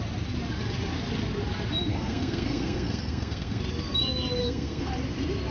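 Busy street traffic: the engines of nearby motorcycle tricycles and cars running in a steady low rumble, with people's voices in the background.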